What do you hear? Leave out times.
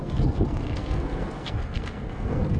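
Longboard wheels rolling over pavement, a steady rumble with wind buffeting the microphone.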